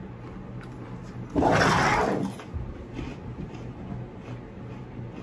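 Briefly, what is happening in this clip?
Close-up eating sounds.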